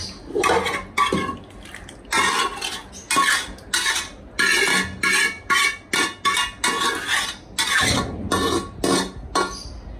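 Metal spoon scraping chicken masala out of a tilted metal bowl, clinking and scraping against the bowl's inside about three times a second.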